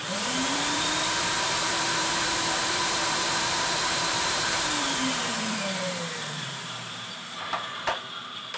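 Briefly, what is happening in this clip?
Pro-Ject VC-S record-cleaning machine: the platter drive runs with a steady whine of several tones and a few sharp clicks. This running noise has grown worse after about 60 records.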